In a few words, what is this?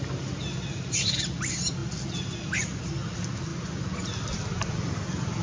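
monkey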